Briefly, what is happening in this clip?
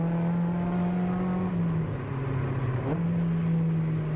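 Mazda MX-5's four-cylinder engine breathing through individual throttle bodies, heard from inside the cabin while driving. The engine note climbs under acceleration and drops back at each gear change or lift, several times, with stretches of steady cruising between.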